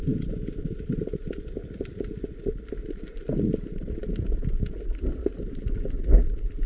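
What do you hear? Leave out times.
Muffled underwater sound with fine crackling.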